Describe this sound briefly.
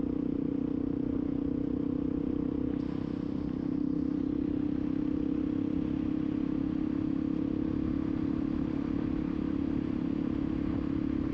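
Yamaha WR250R's single-cylinder engine running at a steady speed while riding, over a rough low rumble of wind and road noise.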